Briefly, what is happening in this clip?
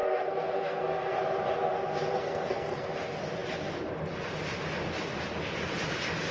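Steam whistle of a double-headed C11/C10 steam train.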